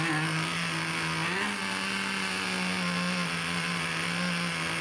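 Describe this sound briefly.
Small two-stroke engine of a large-scale RC monster truck running at idle.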